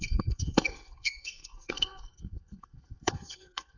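Tennis rally: sharp knocks of the ball being struck and bouncing on the court, roughly a second apart, with short high squeaks between them.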